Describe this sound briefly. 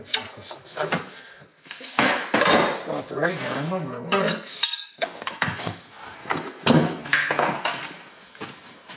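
Steel tools and a steel bar clanking and clinking against a cast-iron bench vise and the metal workbench, in irregular knocks.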